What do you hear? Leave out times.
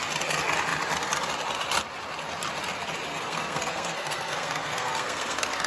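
Electric model trains running on their track.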